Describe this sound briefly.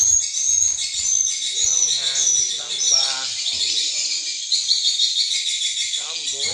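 Swiftlet calls played through tweeter speakers mounted on the nesting beams: a dense, continuous high twittering that does not let up.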